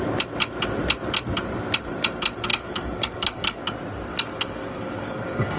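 Keying relay of a six-tube Elkin CB amplifier clicking in and out rapidly, about four clicks a second, as the amplifier is keyed on and off over and over; the clicking stops about four seconds in. The relay pulls in on every key, the sign that the repaired keying circuit with its new transistor is working.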